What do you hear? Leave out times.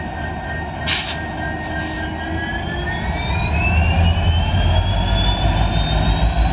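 Diesel-hauled express train gathering speed.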